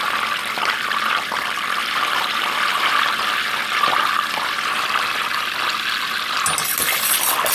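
Butter melting in a stainless steel pan, spitting and sputtering steadily as its water is driven off: the stage before it goes quiet and starts to brown. A few sharper clicks near the end.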